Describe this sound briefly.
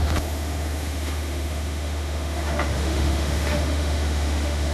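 CAT 307 amphibious excavator's diesel engine running steadily with a low hum.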